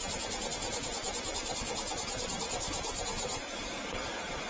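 Small knife pivot washer rubbed by hand against the flat face of a felt polishing wheel carrying polishing-paste residue: a steady scrubbing that polishes the oxide off the washer.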